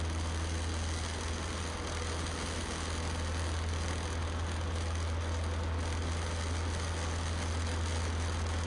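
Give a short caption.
Cessna 152's four-cylinder Lycoming engine and propeller droning steadily in flight, heard inside the cabin.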